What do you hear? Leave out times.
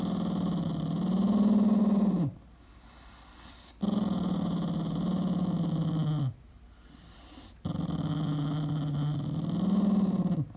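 A puppy growling in long, low, drawn-out growls.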